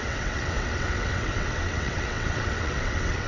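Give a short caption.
Small electric motor of a DIY mini water pump running steadily: a constant whine over a low rumble, switching on and off abruptly.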